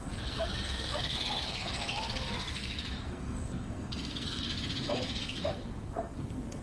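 Tea poured from a teapot into small glass tea glasses, a steady splashing hiss. The first pour lasts about three seconds; a second, shorter pour starts about four seconds in. Faint bird or animal calls sound in the background.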